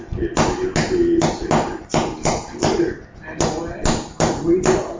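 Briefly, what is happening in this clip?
Toy cap-gun caps popping one after another as a blue laser beam ignites them.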